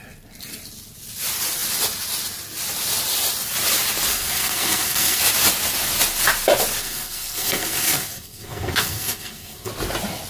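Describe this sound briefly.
Thin clear plastic bags rustling and crinkling as they are handled and crumpled, with a few sharp clicks.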